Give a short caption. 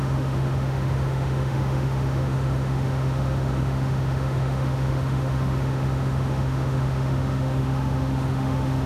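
Cessna 172's piston engine and propeller droning steadily in cruising flight, heard inside the cabin: a strong, even low hum with fainter steady tones above it and no change in pitch or level.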